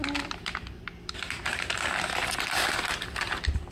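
Kraft-paper mailer being torn open and handled: a run of sharp crackles and crinkles, thickening into a dense rustle about two to three seconds in.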